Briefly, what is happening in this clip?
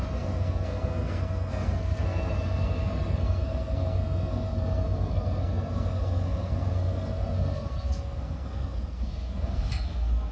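Tugboat engine running steadily with a low rumble as it pushes the car ferry raft.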